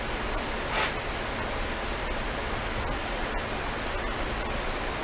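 A steady, even hiss with nothing else standing out.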